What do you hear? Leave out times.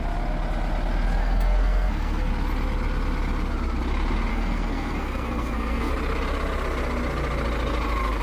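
Kubota walking tractor's single-cylinder diesel engine running steadily, with scattered metal clanks and rattles over it.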